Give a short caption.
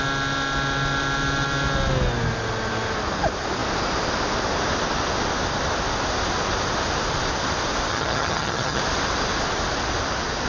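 Phantom FX61 flying wing's electric motor and propeller whining at a steady pitch, heard from the onboard camera.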